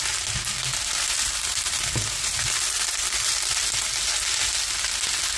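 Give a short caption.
Bracken fern, onion and rice sizzling as they stir-fry in a nonstick frying pan, with a spatula scraping and tapping the pan as it stirs.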